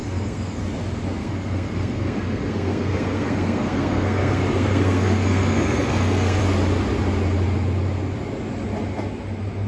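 GWR Castle Class HST (Class 43 power cars hauling Mk3 coaches) running past, a steady low diesel engine drone over the rumble of the coaches on the rails. It grows louder to a peak about halfway through, then fades as the rear power car draws away.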